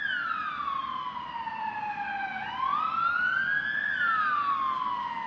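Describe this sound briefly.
Emergency vehicle siren wailing.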